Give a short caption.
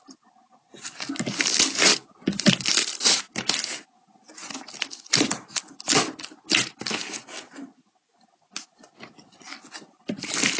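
Fluffy slime being stretched, pulled and squeezed by hand, giving bursts of crackling, tearing sounds with short pauses between them.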